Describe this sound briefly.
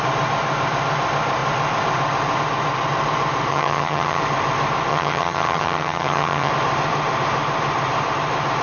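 Diesel engine of a JR Kyushu KiHa 47 railcar idling steadily while the railcar stands still. It makes an even low drone with a steady higher tone above it.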